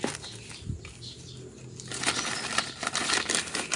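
Hands scooping loose soil from a plastic bucket and pressing it into the sides of black plastic polybags: crumbly scraping and plastic crinkling, denser in the second half, with a soft low thump about a second in.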